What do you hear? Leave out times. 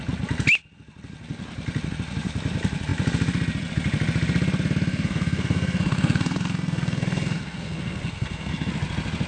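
Classic trials motorcycle engine running at low revs with a fast, even beat, as the bike is ridden slowly through a steep section.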